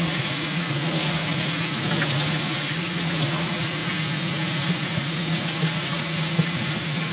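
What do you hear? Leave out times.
Small splashes and drips as a radiator is handled in a tub of soaking liquid.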